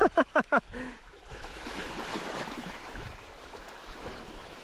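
Wind and small waves lapping on a rocky sea shore, a steady rush. In the first second, a quick run of about six short sounds, each falling in pitch.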